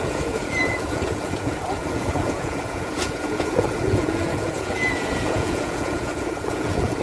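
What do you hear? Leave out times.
Inboard engine of a purse-seine fishing boat running steadily, with crew voices in the background and a few sharp knocks.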